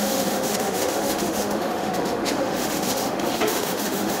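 Sandpaper rubbing along a lacquered Tsugaru-nuri chopstick, a steady scratchy rubbing. The lacquer is being lightly sanded back all over (togidashi) so the layered pattern shows through and the surface will take a gloss.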